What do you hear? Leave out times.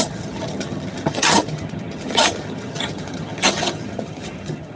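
Metal bar clamp being fitted and tightened across glued wooden boards: about twenty irregular sharp clicks and knocks, a few much louder than the rest.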